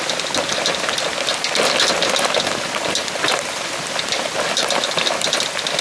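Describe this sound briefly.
Rain falling steadily.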